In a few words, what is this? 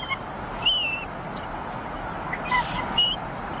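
eagle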